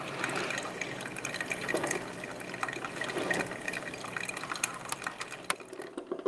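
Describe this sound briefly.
Black+Decker single-serve drip coffee maker brewing: hot water sputtering and gurgling through the brew basket, coffee trickling into the mug, with a constant crackle of small irregular pops.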